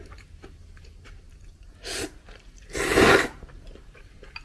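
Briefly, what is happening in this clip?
Ramen noodles slurped from a bowl.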